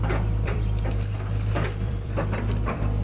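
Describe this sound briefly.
Hitachi hydraulic excavator's diesel engine running steadily under load with a steady whine, while its bucket digs and dumps wet mud, giving sharp clanks and knocks.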